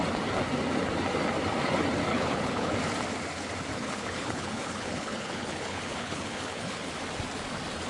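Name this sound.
flowing water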